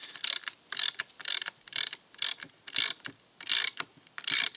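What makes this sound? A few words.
ratchet wrench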